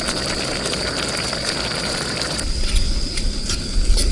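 Dry rice poured from a paper bag into a pot of simmering water, then stirred with a spoon, giving scattered light clicks and a hiss. Under it is a low rumble that fades soon after the start and comes back about four seconds in.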